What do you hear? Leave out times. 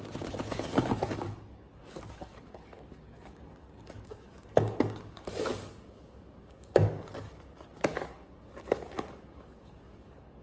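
Cardboard blind boxes and a paper card being handled on a wooden table: several spells of card rustling and sliding, with about six sharp knocks as boxes are set down or bumped.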